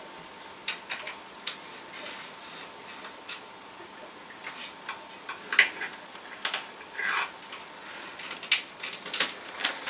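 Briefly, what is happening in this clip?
Irregular small metallic clicks and clinks of hand-wiring a metal light fitting: wire ends, terminal screws and a thin screwdriver knocking against the fixture's metal base.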